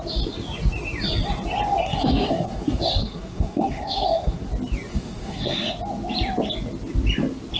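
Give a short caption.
Small birds chirping, many short high chirps throughout, with low irregular thuds of footsteps underneath.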